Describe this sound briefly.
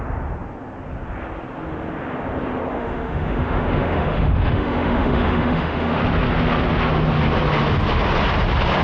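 Four-engine turboprop C-130 Hercules air tanker and its smaller lead plane flying low past.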